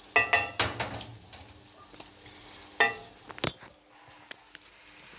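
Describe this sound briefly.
A spoon stirring spaghetti and knocking against a metal pot.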